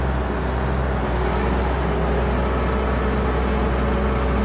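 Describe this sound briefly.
Diamond core drilling rig running on its Cummins 6CTAA six-cylinder diesel and hydraulic drive, with a steady hum and a thin high whine.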